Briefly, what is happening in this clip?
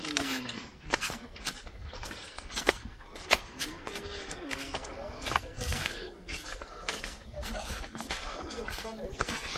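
Cattle lowing several times in long rising-and-falling calls, over a steady run of sharp clicks and scuffs of footsteps on a dirt path.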